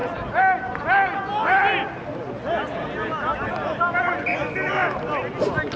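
Several men shouting short, high calls during open play in a rugby league game, the voices rising and falling in quick arcs.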